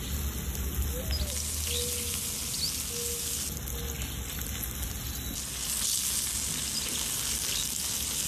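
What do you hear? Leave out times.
Mantis shrimp sizzling on a hot stone slab: a steady crackling hiss that shifts in character at several cuts.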